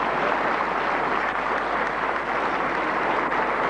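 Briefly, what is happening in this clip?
Audience applauding steadily in a large hall.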